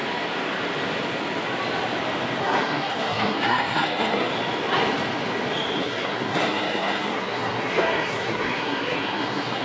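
Steady, echoing hubbub of a large indoor sports hall: distant children's voices and play blend into one continuous wash, with a couple of sharp knocks about halfway through.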